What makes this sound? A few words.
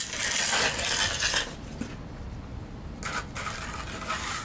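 trowel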